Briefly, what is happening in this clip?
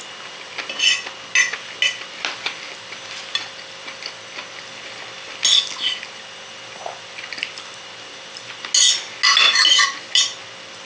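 Metal fork and knife clinking and scraping on a plate while eating: scattered small clicks.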